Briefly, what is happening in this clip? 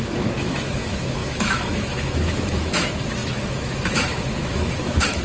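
Battered chicken pieces deep-frying in a large wok of hot oil, a steady dense sizzle.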